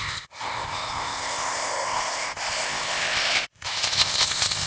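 Toy trucks' small electric motors and plastic gearing running as they drive, heard in three stretches split by two brief cut-outs. The last stretch has a dense crackling rattle.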